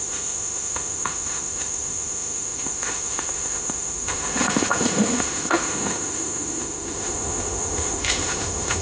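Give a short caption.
Insects buzzing steadily on one high note. Against it, a backpack and gear are handled and hung on a tree.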